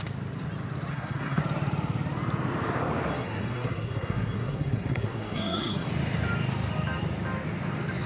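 A motorcycle ridden along a busy road: the engine runs steadily under wind and traffic noise. A brief high beep sounds about two-thirds of the way through.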